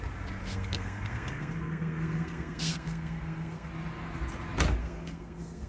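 A wardrobe door opening, with a sharp click about four and a half seconds in, over a steady low hum that steps up in pitch about one and a half seconds in.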